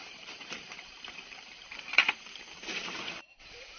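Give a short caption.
Water of a small forest stream trickling and splashing.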